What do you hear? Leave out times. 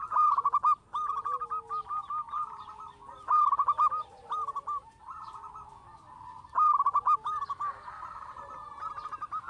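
Zebra dove (perkutut) cooing.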